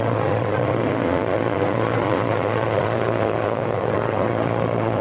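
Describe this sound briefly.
A diesel farm tractor engine, the red International Harvester on the pulling track, running steadily with a low drone.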